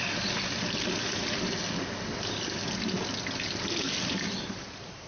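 Kitchen tap running faintly into a stainless-steel sink, the water splashing over hands being rinsed under it; the sound dies away near the end.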